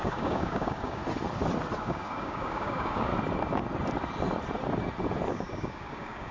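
Rescue helicopter hovering, its rotor and engine noise running steadily, with wind buffeting the microphone.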